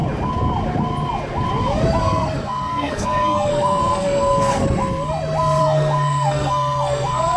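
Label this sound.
siren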